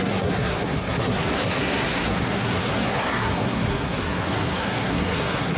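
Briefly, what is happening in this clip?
Ocean surf surging and washing into a narrow rock channel, with wind buffeting the microphone.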